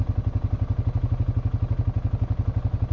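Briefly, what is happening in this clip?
A Honda Foreman ATV's single-cylinder four-stroke engine idling steadily while the machine stands still.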